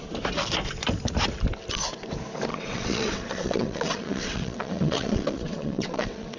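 A freshly landed redfish flopping and slapping on a fiberglass boat deck while it is handled, giving a run of irregular knocks and scrapes over a steady low hum.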